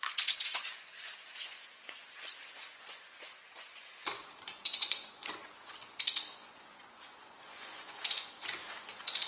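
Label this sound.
hand tools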